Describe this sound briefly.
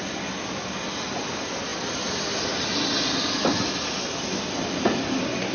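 A steam-hauled train moving slowly out of a station, heard from an open carriage window: a steady hiss of steam from the locomotive.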